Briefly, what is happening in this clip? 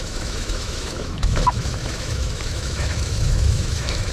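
Riding a bicycle in the rain: wind buffeting the microphone over a steady hiss of rain and wet tyres.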